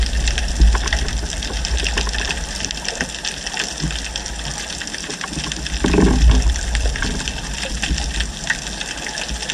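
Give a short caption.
Underwater ambience.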